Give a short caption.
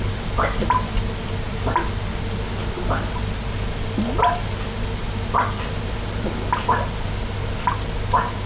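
Airlocks on two glass demijohns of fermenting sloe wine bubbling.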